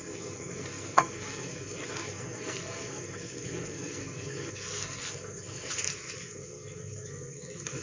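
A hand kneading raw chicken mince and crumbled bread together in a glass bowl: faint soft squishing over a steady background hiss, with two sharp clicks, one at the start and one about a second in.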